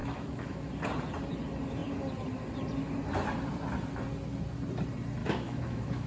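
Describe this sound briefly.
Hydraulic excavator's diesel engine running steadily, with the bucket knocking and scraping against rocks and landslide debris a number of times.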